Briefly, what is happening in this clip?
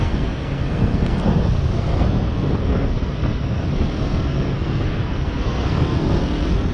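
Yamaha NMAX 155 scooter under way.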